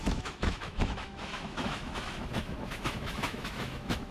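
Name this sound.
bath besom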